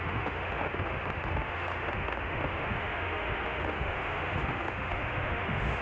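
Cessna 152, its four-cylinder engine at idle, rolling out after landing. A steady low hum sits under dense crackling noise.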